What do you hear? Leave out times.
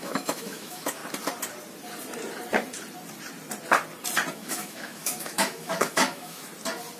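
A folded paper leaflet being handled and unfolded, giving an irregular string of short, sharp crinkles and crackles.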